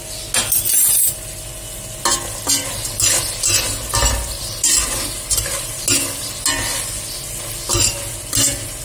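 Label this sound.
spoon stirring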